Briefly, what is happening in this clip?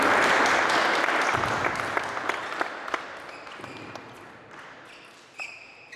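Table tennis ball being hit back and forth in a rally: short, light pops of the celluloid ball off the rackets and table.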